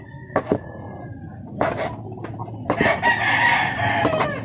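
Large kitchen knife chopping boiled beef on a wooden cutting board, a few sharp knocks spread over the first three seconds. A rooster crows about three seconds in, the loudest sound.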